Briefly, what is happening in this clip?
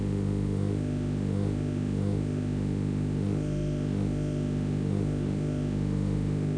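Steady low hum with many evenly spaced overtones and a faint hiss, unchanging in pitch and growing slightly louder over the stretch.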